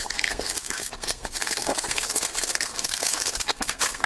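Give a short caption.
Close-miked eating sounds.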